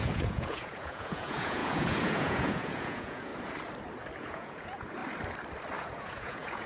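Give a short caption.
Shallow sea surf washing in and out at the water's edge, a continuous rush of water with wind buffeting the microphone.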